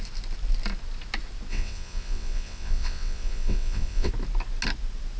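Irregular light clicks and taps, the sharpest near the end, over a low steady rumble.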